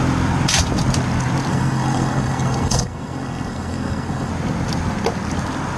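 A steady low mechanical hum aboard a small fiberglass boat, which drops to a fainter level about three seconds in. A few sharp knocks cut through it, the loudest about half a second in.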